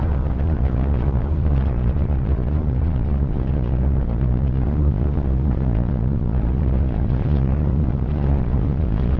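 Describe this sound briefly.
Steady, loud low rumble and rushing noise of a moving vehicle, with wind buffeting the microphone.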